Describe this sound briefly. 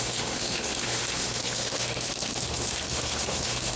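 Curry chicken gravy simmering in a pan: a steady bubbling with many small pops, a spoon stirring through it, over a low steady hum.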